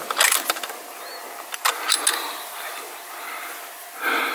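A few sharp clicks and knocks: one at the start, a quick pair about half a second in, and a cluster of two or three around two seconds in. A short breathy sound comes near the end.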